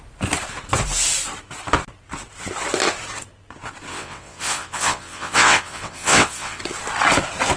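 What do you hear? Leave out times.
Packaging being torn open and crinkled by hand.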